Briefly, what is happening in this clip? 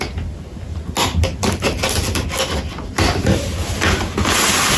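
Cardboard box and plastic toy blaster being handled while packing tape is cut with a knife: scattered clicks, knocks and rustles.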